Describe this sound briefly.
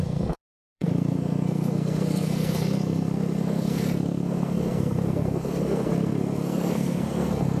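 Engine of the moving vehicle the camera rides on, running steadily at road speed with wind and road noise.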